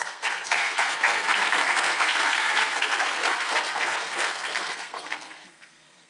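Audience applauding, starting just after the start and fading out about five and a half seconds in.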